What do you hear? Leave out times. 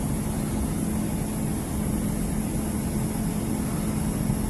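Inside a Class 150 Sprinter diesel multiple unit under way: a steady drone from the underfloor diesel engine, with a constant low hum, over an even rumble of wheels on rail.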